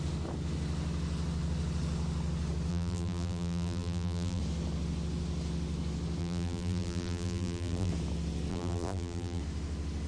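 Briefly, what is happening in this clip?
Small motorboat's engine running at a steady speed: an even low drone with wind noise on the microphone over it.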